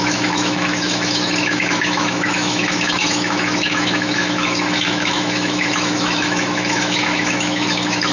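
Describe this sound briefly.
Aquarium water trickling and dripping in fine, irregular patters, over a steady low hum.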